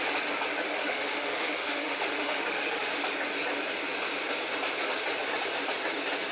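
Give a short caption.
Electric-hauled passenger train rolling past, its coach wheels clattering steadily over the rail joints.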